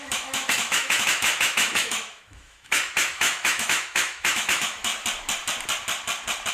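Rapid airsoft gunfire: long full-auto strings of sharp, evenly spaced cracks in a fast rhythm, broken by a short pause about two seconds in.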